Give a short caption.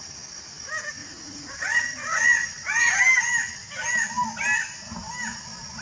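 Bird-of-paradise calling.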